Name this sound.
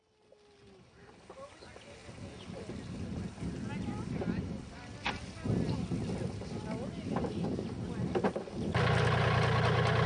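tractor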